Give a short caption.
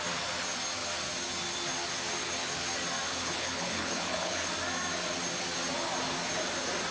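HK450GT Pro flybarless electric RC helicopter hovering: the brushless motor whines and the main rotor blades whirr steadily, with the pitch shifting now and then as the helicopter is held in a test hover.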